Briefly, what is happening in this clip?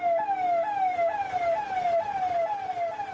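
Rapid yelping siren.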